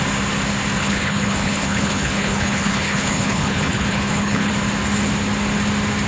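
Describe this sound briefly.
Rotary snowplow running hard, its engine and blower casting snow through the chute into a dump truck.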